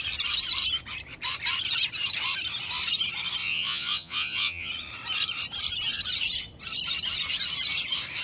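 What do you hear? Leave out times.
Flock of rainbow lorikeets screeching and chattering, with loud harsh squawks.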